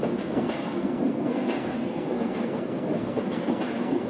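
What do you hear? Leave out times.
InterCity 225 Mark 4 coaches rolling slowly past on a curved track, with a steady rumble of wheels on rail and irregular clicks as the wheels cross rail joints.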